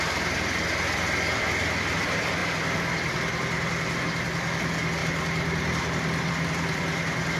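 Mitsubishi 4D30 four-cylinder diesel engine idling steadily with a slight clatter, which the owner puts down to valve clearance that has grown too wide and needs adjusting.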